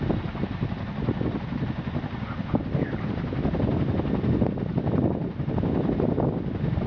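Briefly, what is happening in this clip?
Boeing CH-47F Chinook tandem-rotor helicopter hovering low and settling onto the ground.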